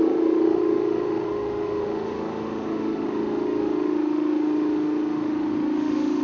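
Bus engine idling: a steady drone that sinks slightly in pitch over a few seconds.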